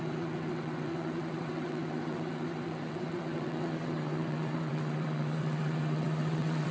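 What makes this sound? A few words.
boat engine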